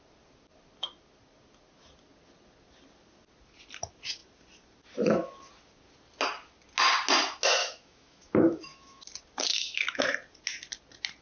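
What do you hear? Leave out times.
Eggs being separated by hand: a series of sharp eggshell cracks and taps, light clinks of a plastic egg separator and cup, with quiet gaps between. One or two of the knocks ring briefly.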